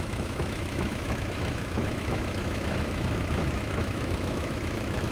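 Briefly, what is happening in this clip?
Pickup truck engine running at low speed along a rough dirt track, with frequent knocks and rattles as the truck bumps over the ruts.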